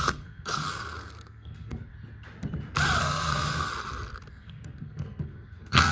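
Small power tool spinning out the cam phaser cover's bolts in four short runs, the longest about a second and a half, with light ticks of handling between them.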